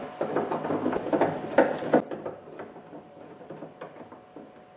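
Ratchet with a 10 mm socket clicking rapidly for about two seconds, running in a bolt that holds the exterior door handle inside the door shell, then a few scattered light clicks and knocks.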